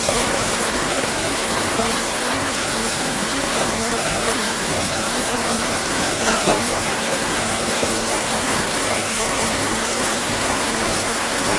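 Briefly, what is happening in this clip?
Steady rain falling, an even hiss with a few louder drops now and then.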